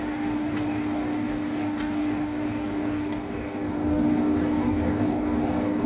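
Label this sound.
lathe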